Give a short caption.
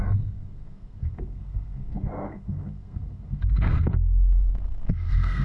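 Wind buffeting the microphone of a small boat under way: a loud low rumble, with four short gusty rushes of wind and water noise. The outboard motor runs beneath it.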